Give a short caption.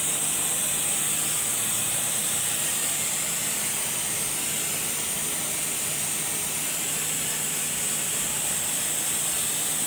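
Paint spray gun hissing steadily as blue paint is sprayed onto a tractor chassis.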